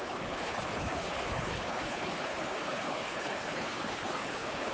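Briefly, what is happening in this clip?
Steady rushing noise of flowing water.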